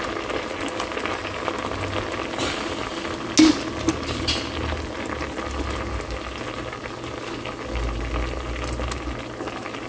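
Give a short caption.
A kho quẹt sauce of fish sauce, sugar and dried shrimp bubbling steadily in a pan.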